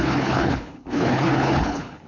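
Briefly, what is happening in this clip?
Vitamix blender pulsed over and over.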